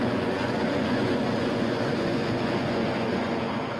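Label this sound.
balloon burner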